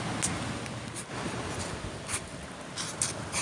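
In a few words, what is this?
campfire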